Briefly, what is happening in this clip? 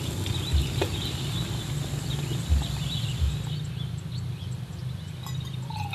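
Hot water poured from a stainless steel kettle into a glass French press.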